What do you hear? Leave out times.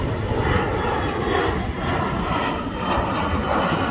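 A regional jet with rear-mounted engines passing overhead in a climb: a steady jet rush with a faint falling whine.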